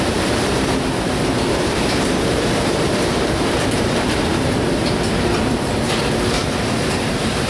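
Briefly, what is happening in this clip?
Steady heavy rumble and rattle heard inside the wheelhouse of an emergency rescue and response vessel pitching through storm seas: engine and hull noise mixed with wind and rushing water.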